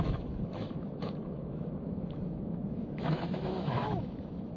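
A battery-powered RC speedboat running across shallow water, heard under a steady low rumble of wind on the microphone. It runs below its full speed because its battery and speed controller are playing up.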